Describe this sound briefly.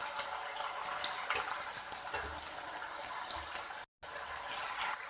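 Maggi-noodle pakodas deep-frying in hot oil in a kadai: a steady sizzle with small crackles and occasional faint clicks as the wire skimmer turns them.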